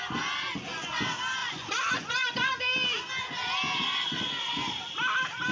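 A crowd of schoolchildren shouting slogans together, in repeated loud bursts of many overlapping high voices.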